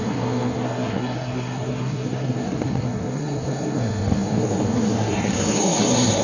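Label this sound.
jet engine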